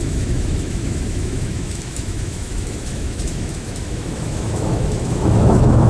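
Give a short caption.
Thunder rumbling low and continuously over falling rain.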